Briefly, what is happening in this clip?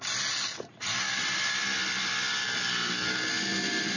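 Electric fillet knife running in bursts as it cuts through a walleye.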